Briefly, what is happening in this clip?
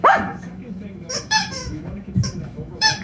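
Small dog giving short, sharp play barks as it jumps at a toy.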